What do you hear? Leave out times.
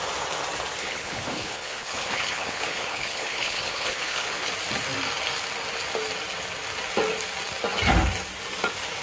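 Leafy greens sizzling as they stir-fry in a hot wok over a wood fire, with a metal spatula clicking and scraping against the wok as they are turned.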